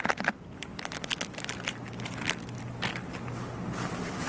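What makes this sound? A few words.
plastic pouch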